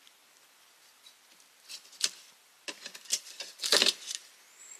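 Light clicks and clatters of thin wooden strips knocking together as they are handled. They start about two seconds in and are loudest a little before the end.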